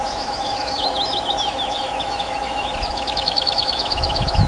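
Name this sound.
songbird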